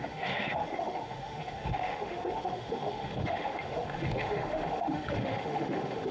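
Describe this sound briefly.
Scuba diver breathing through a regulator, heard from inside an underwater camera housing.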